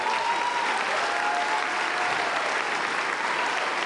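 A large audience applauding steadily, with a few voices cheering over the clapping.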